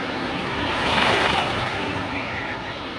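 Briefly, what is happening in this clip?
Road traffic with motorcycles passing.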